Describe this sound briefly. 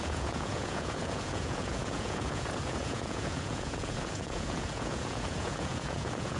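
Steady patter of falling water, an even, unbroken hiss of many small drops.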